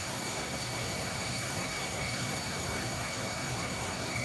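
Steady din of a ship's engine room at sea: four-stroke diesel generators at constant speed and the main six-cylinder two-stroke slow-speed diesel running, a low hum with a thin steady whine on top.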